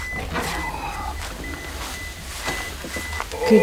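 A parked van's warning chime, a soft high beep repeating about twice a second, sounding while the driver's door stands open, over a low rumble.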